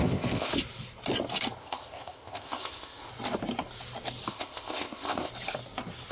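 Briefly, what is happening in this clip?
Small plastic toy pieces being handled and set into a hard plastic storage case: light, irregular clicks and taps.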